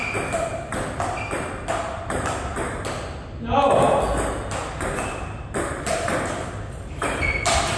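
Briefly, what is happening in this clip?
Table tennis rally: a ping-pong ball clicking repeatedly off the paddles and the table, with voices in the room at times.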